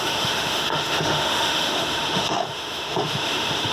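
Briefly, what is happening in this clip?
Vegetables and pork sizzling in a metal pan, a steady frying hiss.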